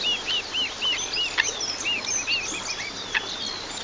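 A small bird singing a long run of short, high, arched notes that speed up near the end, with fainter higher chirps above it, over a soft outdoor hiss.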